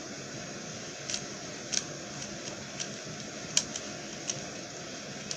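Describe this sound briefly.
Plastic Rubik's cube being turned by hand.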